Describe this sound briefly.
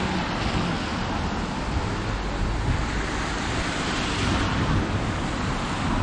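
Rainy city street noise: a steady wash of rain and traffic on wet road, with a hiss that swells and fades several times as vehicles pass, over a low rumble of wind on the microphone.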